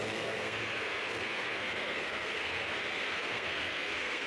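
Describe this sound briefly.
Steady rolling hiss of LGB G-scale tank cars' wheels running on the track as the cars pass close by.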